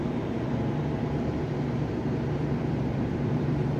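Steady background hiss with a faint low hum, with no distinct events.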